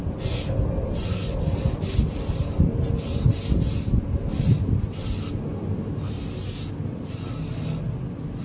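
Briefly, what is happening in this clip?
A small sponge rubbed back and forth over the bare wooden face of a table tennis blade, spreading liquid sealer.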